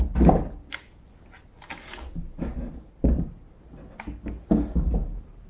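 A camera on a bendy-leg tripod being handled and set in place on a concrete ledge: a string of uneven bumps, scrapes and clicks, with deep thuds in the loudest ones, the loudest about half a second in.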